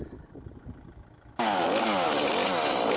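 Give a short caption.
Echo two-stroke chainsaw cutting into a log. It starts abruptly, the engine speed rising and falling.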